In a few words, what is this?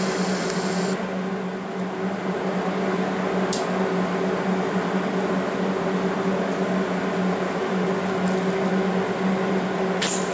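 welding arc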